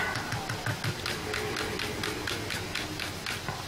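Foam-tipped stylus tool dabbing dye ink onto glossy cardstock: a run of light, quick taps, about four or five a second, quiet and uneven.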